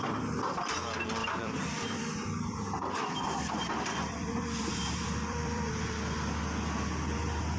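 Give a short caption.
Volvo crawler excavator's diesel engine running under hydraulic load while its bucket breaks up concrete.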